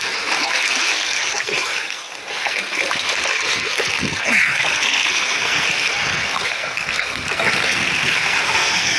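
Shallow surf water splashing and churning in a steady, dense wash.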